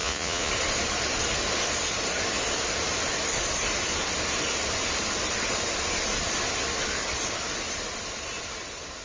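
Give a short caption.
Steady rushing background noise.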